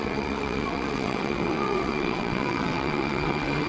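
Metro train running: a steady rumble with a thin high whine held over it.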